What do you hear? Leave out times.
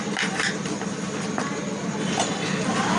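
A spoon stirring turmeric into water in a plastic bowl, with a handful of light clicks where the spoon knocks against the bowl, over a steady low background hum.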